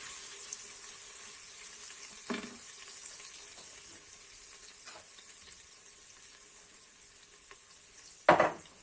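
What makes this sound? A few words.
frying food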